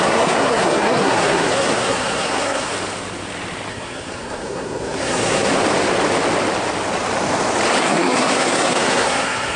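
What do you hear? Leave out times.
Small sea waves breaking and washing up over a pebble beach.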